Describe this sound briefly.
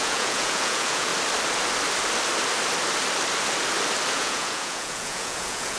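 Small mountain creek tumbling over rock cascades and little waterfalls.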